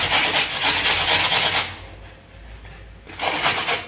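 Cucumber being grated on a handheld metal grater, with rapid rasping strokes for about two seconds, then a pause and a short second burst of grating.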